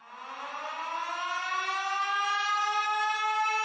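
A siren winding up: it starts just after the beginning, rises steadily in pitch and loudness for about two seconds, then settles into a steady wail.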